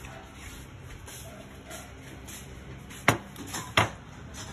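Ceramic plates knocking and clinking as they are handled and set down: two sharp knocks about two and a half and three and a half seconds in, then a quick clatter near the end.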